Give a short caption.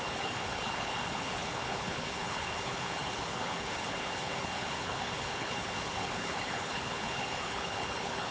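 Henry canister vacuum cleaner running steadily with nothing in its hose inlet: a constant rush of air from its motor with a steady high whine over it.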